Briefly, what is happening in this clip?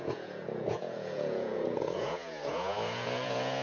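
Two-stroke Stihl chainsaw cutting coconut wood into beams, held at a steady high rev under load.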